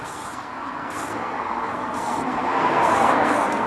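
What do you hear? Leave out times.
Aerosol spray-paint can hissing steadily as paint is sprayed onto a car's wheel-arch panel.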